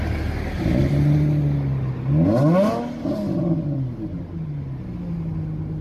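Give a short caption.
Nissan 350Z's V6 engine revved through its exhaust from idle.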